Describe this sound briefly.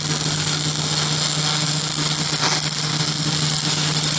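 Stick arc welding: the electrode's arc crackling and sizzling steadily over a low steady hum while weld metal is built up on the broken end of a steel splined gear shaft.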